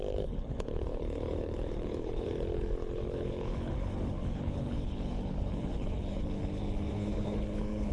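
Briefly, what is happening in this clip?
Motorcycle engine running flat out at road speed under heavy wind rumble on the microphone.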